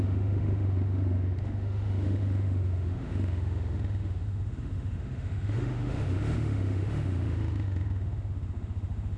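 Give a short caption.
Honda Recon 250 ATV's single-cylinder four-stroke engine running steadily at low trail speed over rough dirt, with scattered clatter and knocks as the machine rides over bumps.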